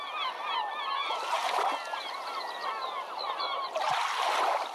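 A flock of birds calling over one another in many short, overlapping, swooping calls. Two louder bursts of rushing noise come in, one about one and a half seconds in and one about four seconds in.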